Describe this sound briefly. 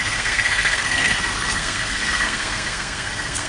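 Electric motor running steadily and belt-driving a large wire-spoked winding reel, a constant mechanical hum with a faint steady whine and scattered light ticks.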